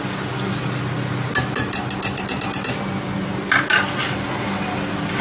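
Wire whisk clinking against a glass mixing bowl as semolina batter is lightly mixed, a quick run of about eight ringing clinks, then two more about four seconds in.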